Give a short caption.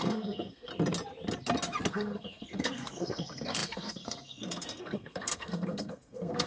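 Irregular small mechanical clicks and rattles, with a few short high squeaks, as of a small hand-worked mechanism.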